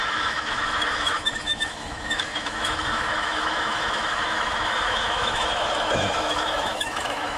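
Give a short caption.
Electric mountain bike rolling steadily along a paved path at cruising speed: a constant hum of knobby tyres on asphalt mixed with a steady whine from the motor and drivetrain.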